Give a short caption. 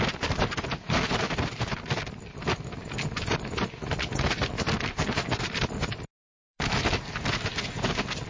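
Moving passenger train: a loud, continuous clatter and rumble of wheels on the rails, with wind buffeting the microphone.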